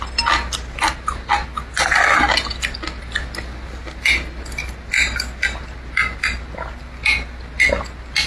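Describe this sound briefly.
Close-up eating and drinking sounds: irregular short wet clicks and sucks from sipping a drink through a straw, with light taps and clinks of the cup being handled.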